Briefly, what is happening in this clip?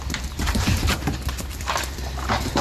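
Irregular knocks and clatters on a wooden deck: a dog pushing a chewed plastic bottle about and footsteps on the boards.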